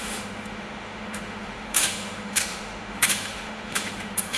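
Instant noodles being slurped in a series of short, quick sucks, about eight of them, the loudest between one and a half and three and a half seconds in.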